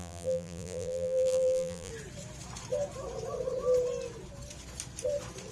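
Spotted dove cooing: three repeated phrases about two and a half seconds apart, each ending in a drawn-out steady note.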